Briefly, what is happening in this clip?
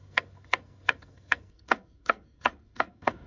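Chef's knife slicing vegetables on a bamboo cutting board.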